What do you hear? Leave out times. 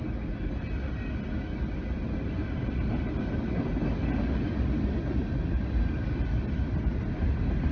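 Freight train of tank cars and hoppers rolling past.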